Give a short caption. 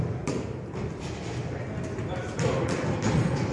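Basketballs bouncing on a hardwood gym floor, irregular thuds echoing in a large gymnasium, over background voices.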